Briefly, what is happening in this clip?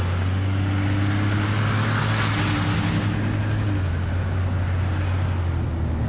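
Car engine idling at a red light while other cars pass with swelling road noise.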